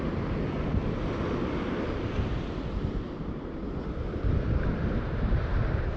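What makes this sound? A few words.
wind and surf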